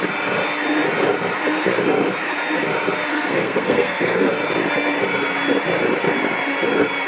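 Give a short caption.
Maspion electric hand mixer running steadily, its beaters churning a thick batter of margarine, sugar, egg white and flour in a stainless steel bowl.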